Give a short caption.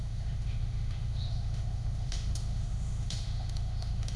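Opel Frontera A Sport's engine running low and steady as the SUV creeps down a wooded slope, with birds chirping over it and a few sharp snaps scattered through.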